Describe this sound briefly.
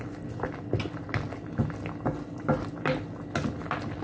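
Creamy coconut sauce with mussels bubbling at a simmer in a frying pan.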